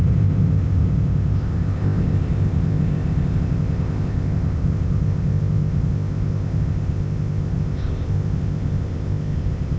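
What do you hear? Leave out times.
Cabin noise of a Boeing 787 heard from a window seat over the wing. A steady low rumble of the Rolls-Royce Trent 1000 engines at taxi power runs for most of the time.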